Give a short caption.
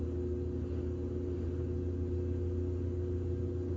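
Steady low electrical hum made of a few constant tones, holding level throughout.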